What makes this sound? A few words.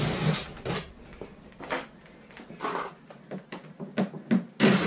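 power drill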